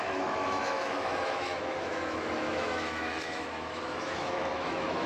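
Several MotoGP racing motorcycle engines running together, a dense mix of engine tones with no single bike standing out.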